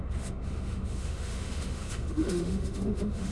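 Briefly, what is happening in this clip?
Steady low hum inside a parked car's cabin, with light crackling and clicking like handled food wrapping.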